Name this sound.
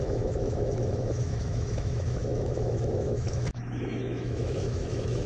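metal lathe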